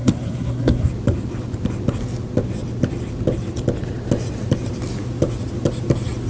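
Stylus writing on a tablet screen: sharp, irregular taps and short scratches, about one or two a second, as an equation is written out by hand.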